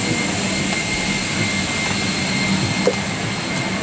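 Steady rushing cabin noise inside a parked Boeing 777-300ER, the air-conditioning and ventilation running, with a faint steady high tone over it. There is a single short click about three seconds in.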